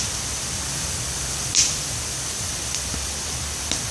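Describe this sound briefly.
Wood fire crackling in a steel fire ring.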